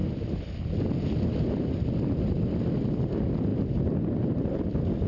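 Heavy wind buffeting the microphone aboard a sailboat running fast in rough seas, a dense low rumble that eases briefly just under a second in, with water rushing past the hull beneath it.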